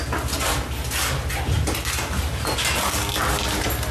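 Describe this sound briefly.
Dairy cows moving about in the barn: scattered knocks and clatters of hooves on the concrete and slatted floor over a steady low hum.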